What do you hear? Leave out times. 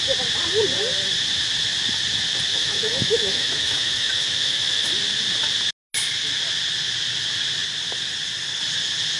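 A steady, high-pitched insect chorus that drones on without a break.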